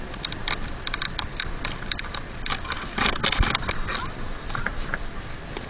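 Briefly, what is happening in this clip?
Snowboard binding strap ratchets clicking in short runs as gloved hands tighten the straps, with a few louder knocks.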